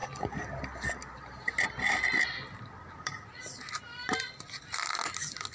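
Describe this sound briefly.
Domestic cats meowing.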